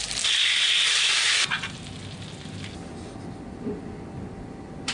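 Starch-dusted mackerel fillets sizzling in hot oil in a pan. The crackling turns to a loud, steady hiss about half a second in and stops abruptly under two seconds in, leaving quiet room sound with a single click near the end.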